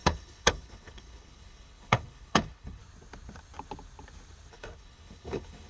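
Plastic door sill trim of a 2011 Toyota Tundra being pried up, its retaining clips popping loose: four sharp snaps in the first three seconds, then a few fainter clicks.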